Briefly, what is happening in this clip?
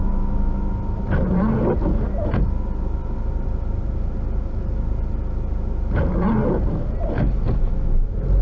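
Steady low rumble of a car heard from inside its cabin, with a few brief swells.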